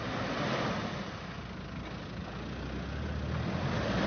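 Toyota Land Cruiser's engine running under load as the 4x4 sits stuck in deep mud, getting louder toward the end.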